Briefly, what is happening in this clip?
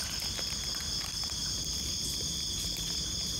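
Night-calling insects trilling steadily.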